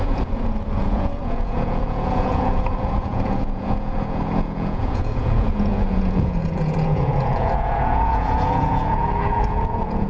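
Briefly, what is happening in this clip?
Turbocharged Subaru STi's built EJ flat-four engine heard from inside the cabin under hard track driving. The engine note rises and falls with acceleration, braking and gear changes, over constant road and wind noise.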